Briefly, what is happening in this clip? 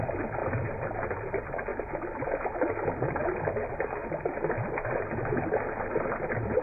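Water spilling from the tiers of a stone garden fountain and splashing and dripping into its basin: a steady, dull splashing with no highs.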